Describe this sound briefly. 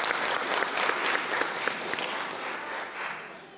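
Audience clapping.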